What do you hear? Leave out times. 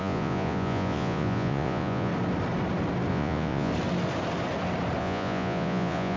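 Lindner 95DK mobile shredder, powered by a Cat C18 diesel, running under load while shredding wooden telephone poles: a loud, continuous engine drone under a grinding din.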